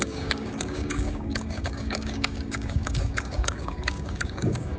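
Golden snub-nosed monkey chewing a mouthful of banana close to the microphone: irregular wet clicks and smacks of its mouth, several a second.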